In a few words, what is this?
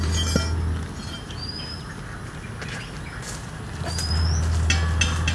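bird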